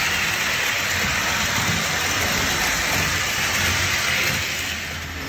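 Electric model train running on a shelf track, a steady rolling noise of its wheels on the rails. It gets quieter from about four and a half seconds in.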